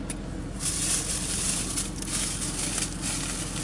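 Plastic food packaging rustling and crinkling, starting about a second in, over the low steady hum of the car's idling engine.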